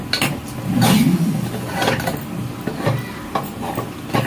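Scattered clinks and knocks of cooking utensils against pots, a few sharp strikes about a second apart.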